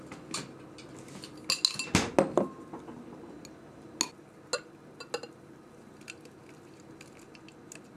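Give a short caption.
Clinks and knocks of kitchen glassware and a spoon.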